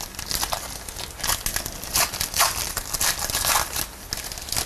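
Foil trading-card pack wrapper being torn open and crinkled by hand: a run of quick crackling rips, busiest in the middle.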